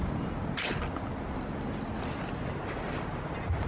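One quick scrape of a ferrocerium rod about a second in, striking sparks onto a dry bird's nest used as tinder; this strike lights the nest. A steady low rush of background noise runs under it, with a small low thump near the end.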